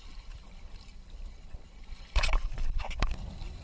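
A kayak being paddled: water sloshing around the paddle and hull over a steady low rumble, with a loud rushing splash about two and a half seconds in and a sharp knock just after three seconds.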